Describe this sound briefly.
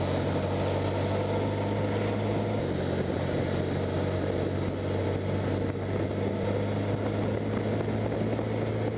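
Honda Crosstourer's V4 engine running steadily at cruising speed, its note stepping up or down a few times.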